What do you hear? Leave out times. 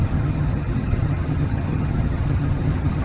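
Car engine and tyre rumble heard from inside the car, driving slowly over an unpaved dirt road.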